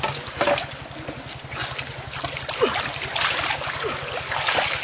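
Engine-driven water pump running steadily with a low, fast pulsing, while water splashes and trickles around people wading and grabbing catfish in the shallow muddy water.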